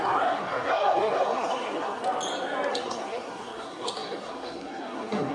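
Basketball game sounds in a gymnasium: a ball bouncing on the hardwood court, short high squeaks of sneakers on the floor, and a steady background of crowd and player voices.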